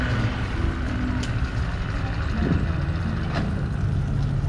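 Steady low engine drone of a running motor.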